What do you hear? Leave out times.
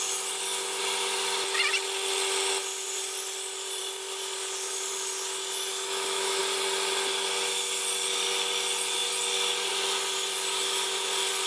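Belt grinder with a 120-grit belt running steadily, a hum with a hiss over it, while the steel edge of a large curved fish knife is ground against the belt to set the initial bevel.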